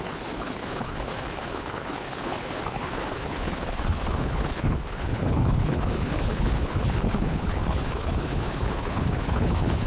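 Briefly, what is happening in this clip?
Heavy rain falls steadily on a road and vegetation.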